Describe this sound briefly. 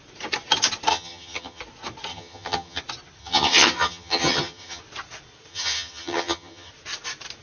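Irregular clicks, knocks and light scrapes of the plastic and metal parts of an HP LaserJet Pro MFP M125a laser printer being handled during repair work, some sharp and loud, others faint.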